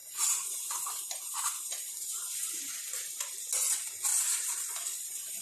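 A spatula stirring and scraping chopped okra and scrambled egg around a frying pan, with a steady sizzle of frying beneath. A few sharper clacks of the spatula on the pan stand out, the loudest just under half a second in and about three and a half seconds in.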